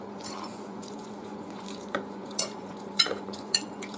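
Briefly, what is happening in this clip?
Metal cutlery clinking and scraping on glass plates, with many sharp separate clicks throughout, over a steady low hum.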